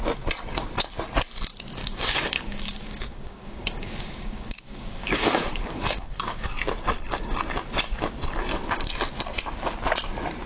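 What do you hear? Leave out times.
Close-miked eating: a person bites into and chews a crunchy snack, with a dense run of crackling crunches throughout.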